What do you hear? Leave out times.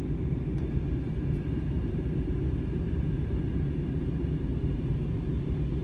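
Steady low cabin rumble of an Airbus A321 airliner in descent, the engine and airflow noise heard from inside the cabin.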